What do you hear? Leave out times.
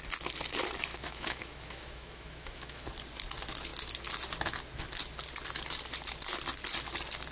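Foil trading-card pack wrappers crinkling and tearing as packs are opened by hand, in several bursts of crackling with quieter handling between.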